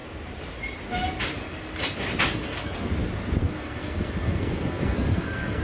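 Passenger coaches rolling slowly on the station track: a low rumble that grows louder, with a cluster of sharp wheel clicks over rail joints about one to two seconds in and faint brief wheel squeals.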